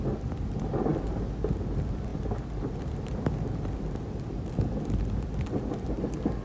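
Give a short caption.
Plow truck running while its angled plow blade pushes and scrapes through snow: a steady low rumble with irregular scraping and crunching on top.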